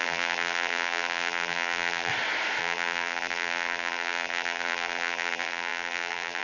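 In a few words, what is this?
applause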